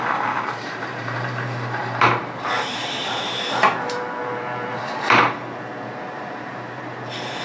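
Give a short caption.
Servo motors of a small robotic arm whining in stretches as it swings, lifts and tips a plastic ingredient cup over a saucepan.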